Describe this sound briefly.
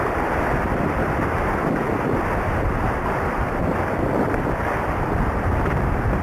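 Wind buffeting the microphone on the deck of a sailing catamaran under way: a steady, loud rushing noise with a heavy low rumble, mixed with water noise from the hulls moving through the sea.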